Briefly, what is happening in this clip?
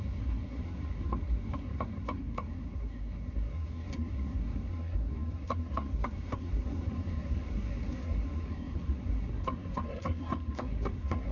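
Steel cleaver slicing cucumber on a wooden chopping block, making three quick runs of sharp knocks. A steady low rumble of street traffic runs underneath.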